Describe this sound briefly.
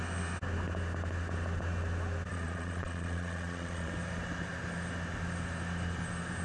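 Motorboat engine running steadily at speed, a low drone over the rush of wind and water.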